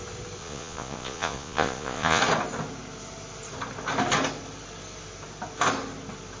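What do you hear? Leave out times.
Hitachi hydraulic crawler excavator's diesel engine running steadily under load as it digs soil.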